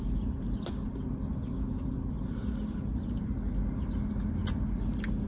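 Mouth sounds of drinking a thick milkshake through a straw: a short airy noise right at the start, then a few faint mouth clicks while tasting, over a low steady hum.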